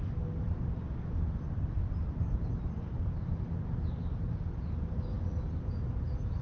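Steady low outdoor background rumble, with a scatter of short, faint, high-pitched bird chirps through the middle.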